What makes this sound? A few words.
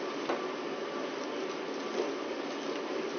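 background hum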